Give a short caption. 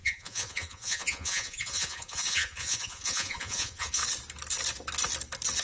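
Hand ratchet clicking in a fast, continuous run of short strokes as a spark plug is backed out of the engine head.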